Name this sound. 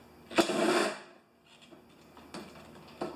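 cordless drill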